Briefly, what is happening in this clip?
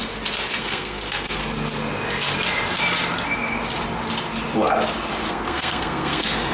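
Rustling of leaves and flower stems and the crinkle of raffia as a hand-tied bouquet is bound and pulled tight, in irregular small clicks and rustles.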